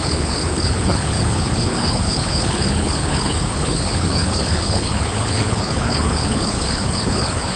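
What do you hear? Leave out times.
Insects chirring steadily: a fast pulsing trill and a continuous high, thin whine, over a low background rumble.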